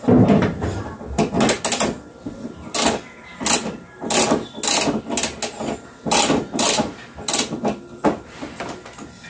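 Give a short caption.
Hand tools and parts being worked on in an engine bay while the air cleaner housing is unbolted and pulled free.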